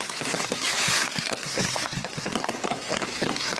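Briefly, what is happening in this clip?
Consumer firework cakes firing a finale barrage: a dense, unbroken stream of launch thumps and popping, crackling breaks from several cakes at once.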